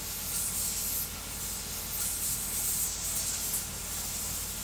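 3D printer printing at high speed: a steady hiss of its cooling fans over the fast, low whirring of the stepper motors driving the toolhead back and forth.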